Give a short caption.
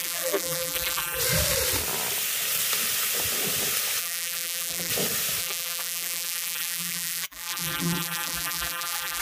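Diced onion, green pepper and grated carrot sizzling in hot vegetable oil in a frying pan as they are pushed in off a plate, a steady hiss.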